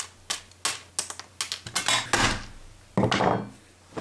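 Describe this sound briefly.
A quick, irregular series of about twenty sharp clicks and knocks of hands and hard objects on a tabletop as LEGO pieces are pressed and handled.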